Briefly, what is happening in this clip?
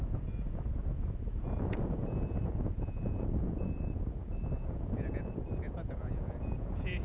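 Wind buffeting the microphone in flight under a tandem paraglider, with a variometer beeping in runs of short high beeps whose pitch creeps upward, the sign of rising air.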